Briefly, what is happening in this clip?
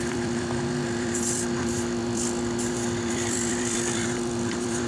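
Small electric drivetrain of an Axial AX24 RC rock crawler humming steadily at crawling speed, with short scratchy scrapes of its tyres on the rocks.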